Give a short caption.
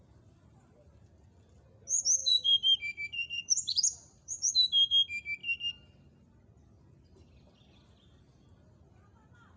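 Brown-chested jungle flycatcher singing four short phrases, each a run of clear whistled notes stepping down in pitch and ending in quick rising upsweeps.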